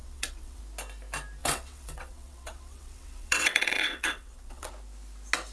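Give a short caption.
Toy pots, pans, lids and plastic play food being handled and set down: scattered light clicks and knocks of plastic and thin metal.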